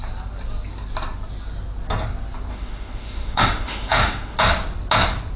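Hammer striking the steel seat plate and gas-lift cylinder of a swivel chair clamped in a bench vise: six sharp, ringing metal blows about half a second apart in the second half, after a couple of faint knocks.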